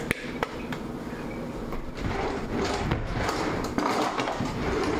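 Kitchen handling noise: a few sharp clinks of glass and dishes in the first second, then from about two seconds in a stretch of irregular clattering and scraping.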